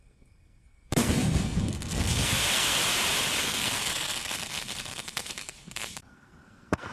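Pandyan Fireworks' Fly Kingfisher crackling aerial shell breaks with a sudden loud burst about half a second in. A dense crackle of countless small pops follows, lasting about five seconds and fading out. A single sharp crack comes near the end.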